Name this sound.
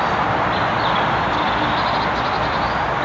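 outdoor ambience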